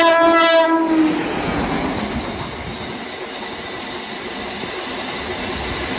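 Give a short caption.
Freight train running through a station.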